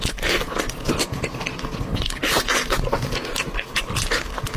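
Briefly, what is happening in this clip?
Close-miked eating of glazed pig's trotters: chewing, biting and lip smacks in a dense, irregular stream of small clicks and smacks.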